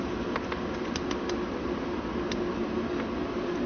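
A few light clicks and ticks as multimeter test leads and ballast wire ends are handled, over a steady mechanical drone with a constant hum.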